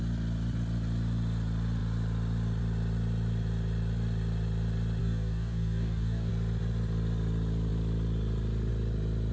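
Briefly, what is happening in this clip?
Kawasaki Z900's 948 cc inline-four engine idling steadily through an aftermarket carbon slip-on silencer.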